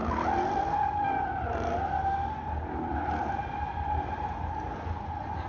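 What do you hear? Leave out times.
A drifting Ford Mustang.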